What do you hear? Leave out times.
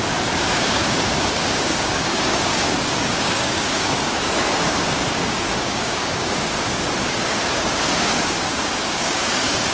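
Heavy ocean surf churning through a narrow rock inlet: a continuous loud rush of foaming water that swells a little each time a wave surges in and breaks against the rock walls.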